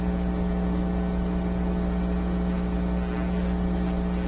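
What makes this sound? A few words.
electrical hum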